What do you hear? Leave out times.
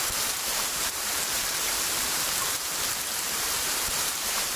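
Steady rain.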